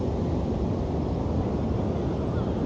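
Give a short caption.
Ocean surf.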